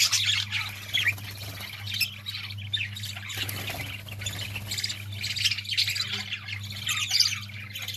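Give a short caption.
A colony of budgerigars chattering and chirping, many short warbling calls overlapping without pause, over a steady low hum.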